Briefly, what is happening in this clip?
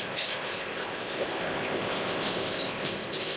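Freight train cars, covered hoppers and centerbeam flatcars, rolling past close by with a steady rumble and clickety-clack of steel wheels on rail.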